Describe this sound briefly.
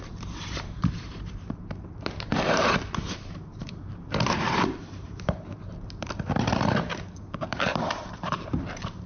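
Clear plastic packing tape on a small cardboard box being slit with a blade and pulled loose: irregular scraping, tearing and crinkling, with knocks of the cardboard being handled.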